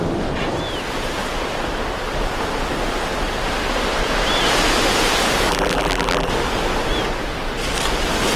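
Steady wash of sea surf and wind, swelling in the middle, with three faint short chirps. Near the end, wind buffets the microphone with a low rumble.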